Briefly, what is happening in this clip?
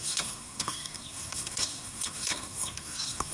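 Scattered sharp clicks and knocks of rubber boots stepping over rocks and sticks and of the landed redfin being handled, with short bird chirps in the background.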